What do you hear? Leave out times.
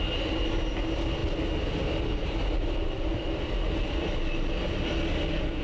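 Running noise of a moving Amtrak Superliner passenger train heard from inside the car: a steady rumble of wheels on rail with a constant high whine over a low hum.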